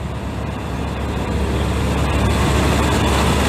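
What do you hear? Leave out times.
Nishikigawa Railway diesel railcar train pulling into a station and passing close by: a low diesel engine rumble with wheel and running noise that grows steadily louder as it comes alongside.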